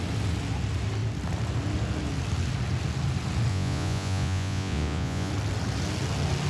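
Engines of several demolition derby vans and trucks running together in an arena: a loud, steady low rumble, with engine pitch rising and falling now and then as they rev.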